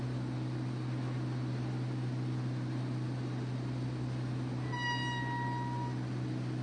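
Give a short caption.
A steady low mechanical hum that holds an even pitch throughout.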